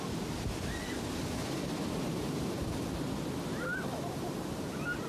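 Surf breaking on a beach with gusty wind on the microphone, a steady wash of noise. A single thump sounds about half a second in.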